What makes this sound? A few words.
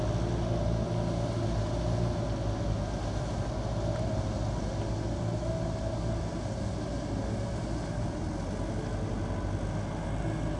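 tractor engine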